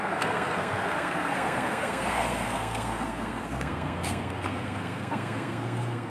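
A car driving past on the road, a steady rush of tyre and engine noise that swells slightly about two seconds in, with a low rumble under it in the second half.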